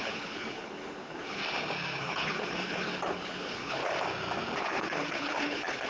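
Mini RC crawler with a Tamiya 1/32 Mini Monster gearbox driven by two small servo motors, a faint motor whine over a steady hiss. From about four seconds in comes a run of sharp plastic clicks and knocks as it clambers over clutter.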